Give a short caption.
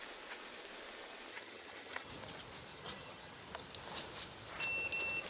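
VIFLY Finder Mini lost-model buzzer on a race quad, sounding its alarm because the flight battery is disconnected.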